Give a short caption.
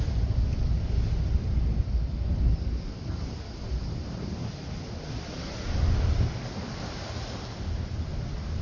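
Wind buffeting the microphone on a moving boat, over the rush of choppy water; the gusts come and go.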